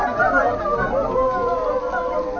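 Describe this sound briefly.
A community choir of about thirty voices improvising a dense mass of unconventional, animal-like vocal sounds on a conductor's cues, rather than ordinary singing. It comes in four bursts with short quiet gaps, several of them cut off sharply. In the first and longest burst, a couple of steady held notes sound through the chatter.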